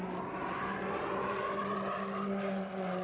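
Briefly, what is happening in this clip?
Pilatus PC-9 turboprop, with its Pratt & Whitney PT6A engine and propeller, droning loudly as it flies past overhead.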